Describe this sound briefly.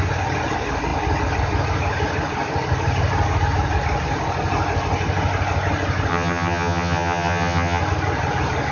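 A diesel train engine idling at a standstill.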